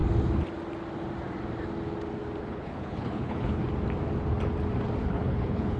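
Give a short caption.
Motorboat engine running with a steady drone that slowly grows louder, over wind on the microphone and lapping water.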